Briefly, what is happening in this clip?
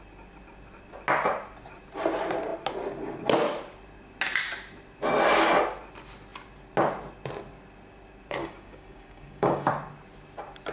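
Kitchen paper towel pressed and rubbed over a raw ribeye steak to pat it dry before searing: a steady papery rustle with small crinkles.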